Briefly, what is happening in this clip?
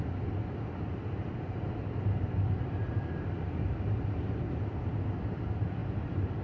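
Steady road noise inside a moving car's cabin.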